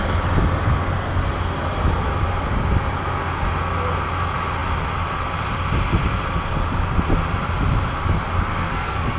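Steady drone of large John Deere tractors' diesel engines working under load as they pull earth scrapers, with wind rumble on the microphone.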